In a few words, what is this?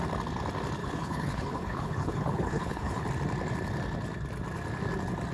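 car engine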